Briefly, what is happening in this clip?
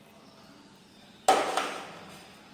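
Milk poured from a tin can into a ceramic bowl of longan fruit, splashing and trickling. It comes in three sudden louder spells that fade away.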